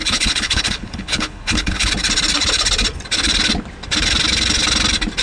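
Back saw cutting through a wooden scoop blank, sawing away the excess wood on its sides in runs of quick strokes broken by a few brief pauses.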